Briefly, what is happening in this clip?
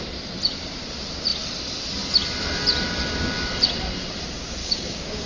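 Heavy rain in a city street, a steady wash of noise over low traffic rumble.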